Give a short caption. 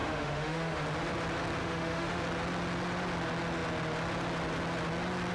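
Flexify drone's electric motors and propellers whining steadily, heard from the drone's onboard camera.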